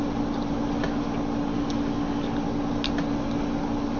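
Close-up eating sounds: chewing, with a few short wet mouth clicks, the sharpest about three seconds in, over a steady low hum.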